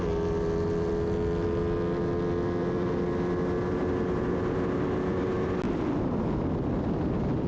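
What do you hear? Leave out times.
Drag-racing motorcycle engine at full throttle.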